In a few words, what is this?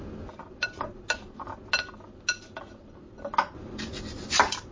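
kitchen knife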